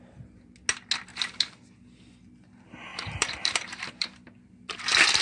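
Plastic toy helicopter with loose balls inside its clear body rattling and clattering across a tile floor: a few sharp clicks about half a second in, a rattle around two and a half seconds in, and the loudest clatter about four and a half seconds in.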